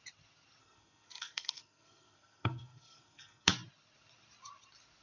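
A few crisp scissor snips through paper card, then two sharp thumps about a second apart, the loudest sounds, followed by light paper handling.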